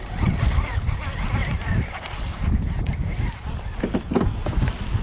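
Wind rumbling on the microphone, with handling noise from a baitcasting rod and reel as a hooked fish is played.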